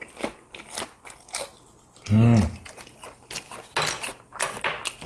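Close-miked crunching and chewing of a battered, deep-fried giant chili pepper stuffed with meat, glass noodles and vegetables: a run of short crisp crackles and bites. A short hummed "mm" comes about halfway through.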